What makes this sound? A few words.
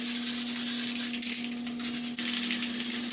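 spray can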